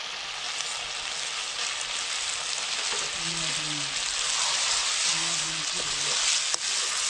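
Food frying and sizzling in hot oil in a pan, a steady hiss, with a couple of sharp clicks near the end.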